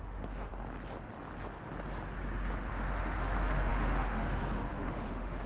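A car driving past close by on a snowy road, its tyre noise swelling to a peak about three and a half seconds in and then easing off as a second car approaches. Footsteps crunch on packed snow, with a low wind rumble on the microphone.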